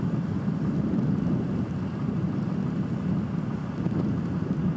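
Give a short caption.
Wind buffeting the microphone, a steady low rumble with hiss.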